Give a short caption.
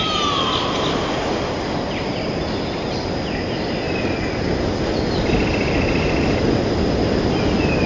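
Sea surf washing on a beach, heard as a steady rush with wind on the microphone, under small birds chirping.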